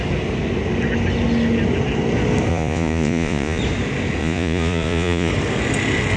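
Steady low outdoor background rumble, like distant traffic, with a few faint high ticks in the middle.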